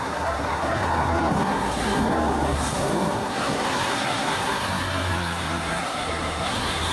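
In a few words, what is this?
diesel train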